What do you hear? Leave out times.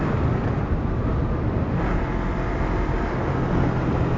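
Yamaha MT-03's parallel-twin engine running as the motorcycle cruises.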